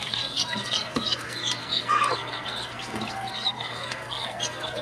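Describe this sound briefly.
A brood of chicks peeping in a constant run of short, high, falling chirps, with a mother hen clucking lower among them.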